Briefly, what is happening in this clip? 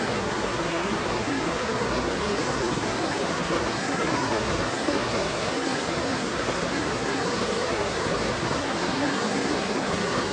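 Fast whitewater rapids rushing through a narrow rock gorge, a steady loud rush of water.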